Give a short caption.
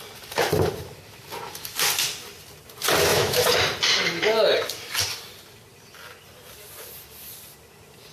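Workshop handling noises as a cured, hollow-moulded composite RC wing is worked free of its mould: knocks, clatters and scraping bursts.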